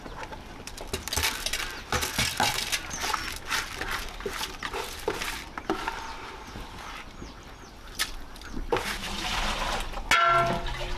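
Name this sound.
goose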